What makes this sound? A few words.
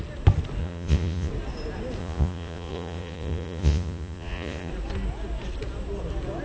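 volleyball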